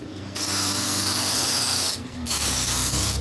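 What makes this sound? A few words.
spray can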